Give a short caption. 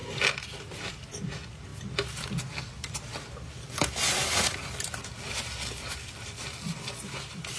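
Powdery ice dusted with matcha powder crunching, in a dense run of crackles: bites and chewing close to the microphone, and gloved hands squeezing and scooping the ice in a plastic bowl.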